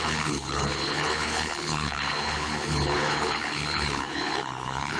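Align T-Rex 600E electric RC helicopter flying low aerobatics: a high, steady whine from the motor and drive gears over the rotor's whoosh, which swells and fades as the helicopter pitches and turns.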